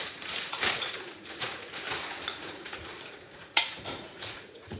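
Kitchen utensils scraping and clinking against a bowl and containers, with one sharp clink a little under four seconds in, the loudest sound.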